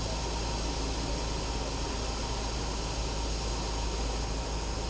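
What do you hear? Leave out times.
Steady drone of a light single-engine propeller airplane's engine and propeller, heard from inside the cockpit.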